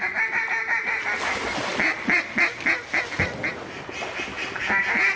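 Mallard quacking in quick runs of short notes, about five a second, easing off a little past halfway and picking up again near the end.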